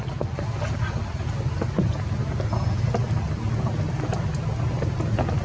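Steady low outdoor rumble with scattered light clicks and taps. The sharpest click comes about a third of half a second in and another about two seconds in.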